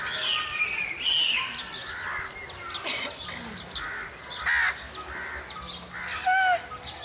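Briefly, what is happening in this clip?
Birds chirping and calling, many short calls that rise and fall in pitch.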